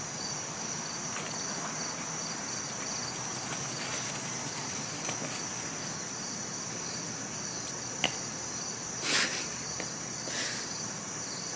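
Crickets chirring, a faint continuous high trill, with a sharp click a little before eight and a half seconds in and two short bursts of noise around nine and a half and ten and a half seconds in.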